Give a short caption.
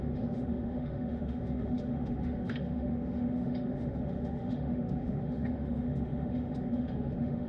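Steady low hum with several fixed tones, and over it faint, scattered wet clicks of a cat licking and eating soft wet food from a bowl.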